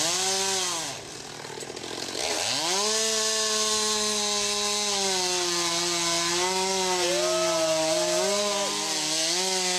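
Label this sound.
chainsaw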